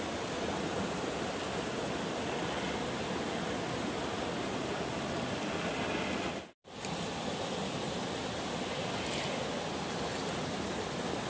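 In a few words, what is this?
river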